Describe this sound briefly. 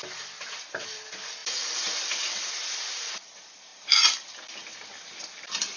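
Stir-frying in a stainless-steel wok: hot oil sizzling in long loud stretches as dried chilies, garlic and spices are tossed, with sharp knocks and scrapes of a wooden spatula against the pan.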